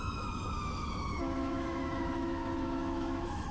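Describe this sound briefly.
Fire engine air horns sounding in long blasts.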